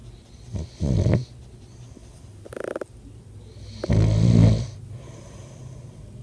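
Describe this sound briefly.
A man snoring in his sleep.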